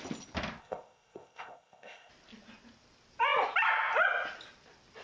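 A dog barking: a quick burst of three or four short barks about halfway through, after a few light knocks near the start.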